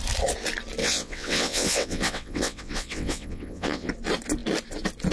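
Close-miked chewing of a big mouthful of fried chicken and shredded green onion: a dense, irregular run of crunches and wet mouth clicks.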